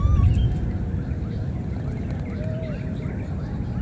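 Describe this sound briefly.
Baby monkeys giving short, squeaky calls.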